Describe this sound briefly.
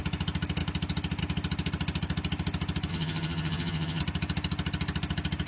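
Small wooden boat's engine running steadily at low speed, a rapid even pulsing.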